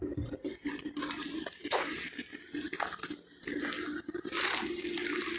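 Footsteps over loose stones and dry debris, with irregular small clicks and clinks of rock underfoot, over a faint steady hum.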